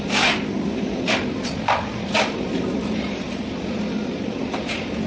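Mason's steel trowel scraping and tapping wet mortar, about five short scrapes with a sharper knock a little over one and a half seconds in, over a steady low hum.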